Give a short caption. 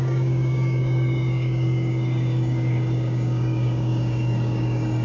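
Pratt & Whitney JT8D-219 turbofan of an MD-88 running at taxi power, heard inside the cabin right beside the rear-mounted engine.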